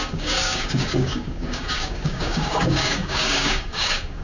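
Irregular scraping and rubbing, with a dull knock about a second in and another near three seconds, and a louder swish just after.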